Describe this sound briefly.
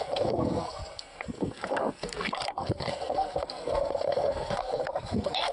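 Underwater water noise on a speargun-mounted camera: water gurgling and rushing around the housing, broken by scattered knocks and clicks that are denser in the first two-thirds.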